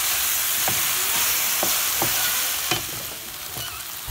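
Chopped red onion, garlic and ginger sizzling in hot oil in a stainless steel pan, stirred with a spatula that knocks and scrapes against the pan a few times. The sizzle gets a little quieter about three seconds in.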